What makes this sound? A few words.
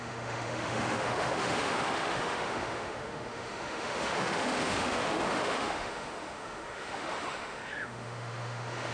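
ocean waves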